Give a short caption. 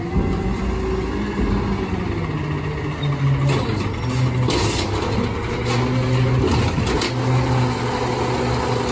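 Peterbilt 520 automated side-loader garbage truck's engine running and revving up and down in slow swells as the hydraulic arm works, with sharp clanks and bangs several times from the arm and the recycling carts.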